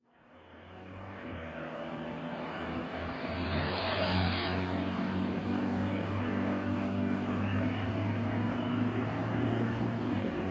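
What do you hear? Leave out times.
Mini hatchback driving at speed, heard from inside the cabin.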